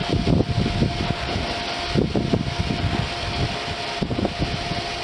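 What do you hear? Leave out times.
Ultrasonic cleaning tank running, driven at 72 kHz and 260 W for most of it, heard as a steady hiss with a faint hum at one pitch.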